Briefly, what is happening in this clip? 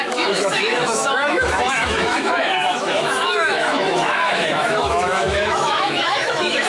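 Many people talking at once, indistinct party chatter and laughter in a room, with short low thuds now and then.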